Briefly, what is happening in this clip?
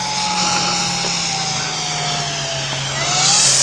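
Electric motor and propeller of a Hangar 9 RV8 radio-controlled model plane whining in flight, the pitch gliding up and down as it passes back and forth.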